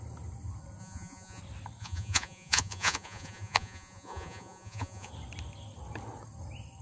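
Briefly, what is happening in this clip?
Birds calling over a low steady rumble, broken by scattered sharp clicks and knocks.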